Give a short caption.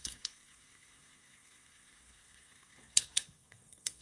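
Philips SER1 cassette tape mechanism under test with a new resin gear: groups of plastic clicks and clacks as its levers are pressed and the mechanism engages. Between them come three stretches of its small motor and gear train whirring steadily. The new gear is working.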